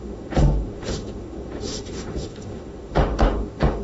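A pen drawing on a paper plate: several short scratching strokes, with a soft thump of the plate being handled about half a second in.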